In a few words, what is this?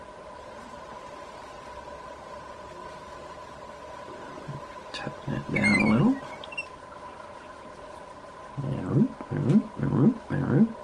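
room tone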